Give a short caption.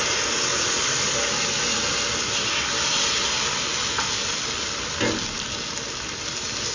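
Takoyaki batter sizzling in the hot oil of a takoyaki pan as it is ladled into the wells. The sizzle starts sharply as the first batter goes in and carries on steadily.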